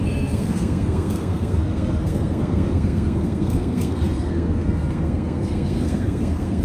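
Supermarket ambience: a steady low hum in front of refrigerated display shelves, with a faint murmur of voices.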